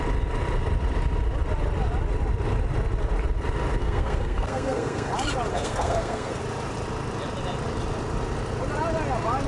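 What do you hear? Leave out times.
Loud, steady rumble of a moving vehicle with wind on the microphone.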